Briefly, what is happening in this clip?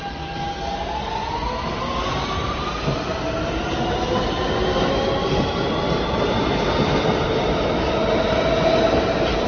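R160B Siemens subway train accelerating out of the station.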